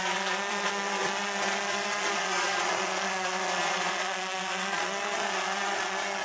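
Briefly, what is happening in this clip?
DJI Phantom 3 Professional quadcopter with its propellers idling.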